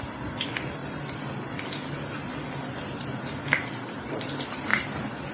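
Mung dal pakoras deep-frying in hot oil over medium-low heat: a steady sizzle with scattered small pops and crackles.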